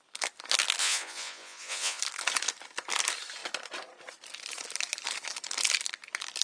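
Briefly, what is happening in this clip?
Thin clear LDPE plastic blind-bag wrapper crinkling as hands squeeze and pull it open.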